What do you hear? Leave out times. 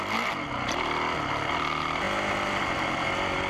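Dirt bike engine heard from a camera mounted on the bike.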